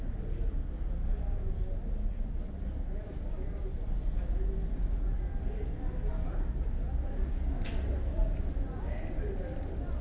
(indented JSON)
{
  "title": "Reszel, Poland, street ambience",
  "date": "2014-08-12 13:15:00",
  "description": "little street just before The Gothic St Peter's Church",
  "latitude": "54.05",
  "longitude": "21.15",
  "altitude": "119",
  "timezone": "Europe/Warsaw"
}